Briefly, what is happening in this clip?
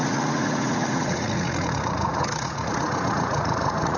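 Perkins 4.203 four-cylinder indirect-injection diesel engine running just after starting.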